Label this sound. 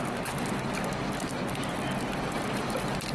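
watch bracelet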